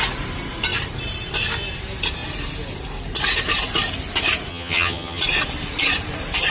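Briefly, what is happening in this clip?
Flat metal spatula scraping and knocking against a large iron kadai as sago pearls are stir-fried and tossed, over a steady sizzle of frying.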